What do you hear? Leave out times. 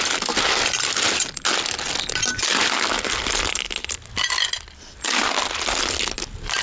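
Cooked river clams clattering and clinking against each other and a metal ladle as they are scooped from a steel pan and tipped onto a plate, in several long bouts with short pauses between.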